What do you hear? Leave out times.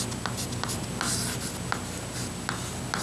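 Chalk writing on a chalkboard: an irregular run of faint taps and short scratches as an equation is written out stroke by stroke.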